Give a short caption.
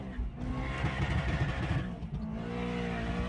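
A car engine revving.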